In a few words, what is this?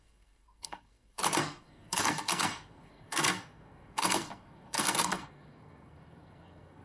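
typewriter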